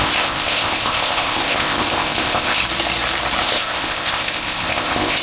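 Battered chicken gizzards deep-frying in a wok of hot oil during the second fry that crisps the coating: a steady sizzling hiss full of fine crackles and pops.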